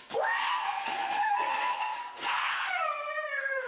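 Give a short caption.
A run of short whooshing rushes.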